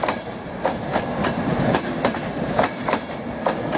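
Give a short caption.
InterCity 225 train of Mark 4 coaches with a Driving Van Trailer at the rear, rolling past. There is a steady rumble of wheels on rail, broken by a continual stream of sharp clicks from the wheels running over rail joints and points.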